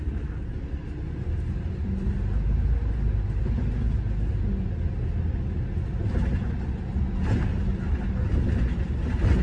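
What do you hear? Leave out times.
City bus running along the road: a steady low rumble of engine and tyres.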